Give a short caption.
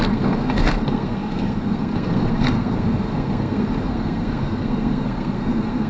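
Car driving on a city street heard from inside the cabin: a steady hum of engine and tyres.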